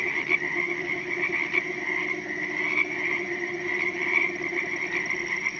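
A dense chorus of frogs calling steadily, many overlapping croaks forming a continuous pulsing drone.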